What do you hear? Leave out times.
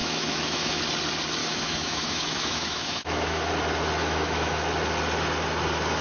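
Compact street sweeper's engine running steadily while its rotary weed brush scrubs along the edge of block paving, a dense hiss over the engine hum. The sound changes abruptly at a few cuts.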